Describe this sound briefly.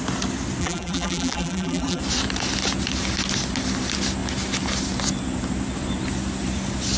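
Light rustling and scattered small clicks of a clear plastic sleeve and paper being handled, a drawing slid out of a display-folder pocket, over a steady low hum.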